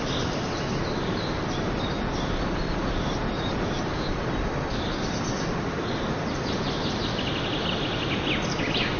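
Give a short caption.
High-pitched chirping and calls of small birds, heard off and on in short spells, over a steady outdoor hiss.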